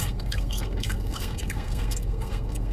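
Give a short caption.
People chewing crispy fried chicken wings: irregular crunching with wet mouth clicks.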